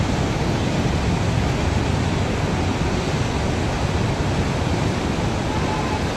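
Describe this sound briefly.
Steady rushing of heavy floodwater pouring through the barrage gates, mixed with the hum of road traffic.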